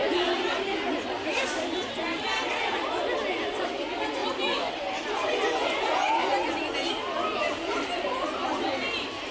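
Chatter of many voices talking over one another, with no single speaker standing out.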